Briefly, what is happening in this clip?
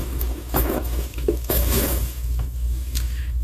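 Handling noise of small items being rummaged and dropped into a leather bucket bag.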